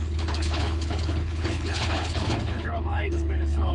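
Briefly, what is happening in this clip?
Diesel engine of an old 150–160 class Kobelco excavator running steadily under load, heard from inside the cab, with hydraulic whining that rises and falls as the boom and bucket work.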